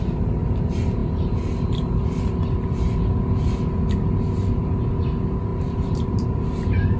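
Steady low background rumble with a faint steady hum, scattered light ticks, and a short chirp near the end.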